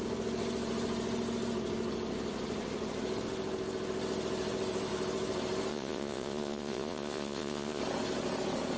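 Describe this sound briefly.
Aprilia sport motorcycle engine running steadily while riding.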